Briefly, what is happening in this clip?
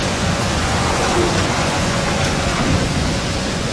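Rainy-night traffic on wet road, a steady rumble and tyre hiss.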